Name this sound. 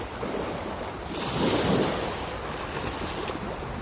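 sea waves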